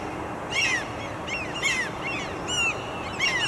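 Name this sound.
bird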